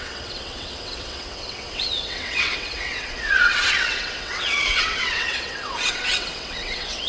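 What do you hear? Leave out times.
Nature ambience: many short bird chirps and whistles over a steady high-pitched insect drone.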